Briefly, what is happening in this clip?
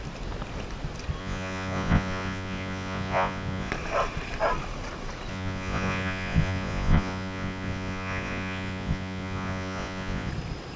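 Kayak being paddled: a double-bladed paddle dipping and splashing in the river, with water running along the hull. Several sharp knocks come through.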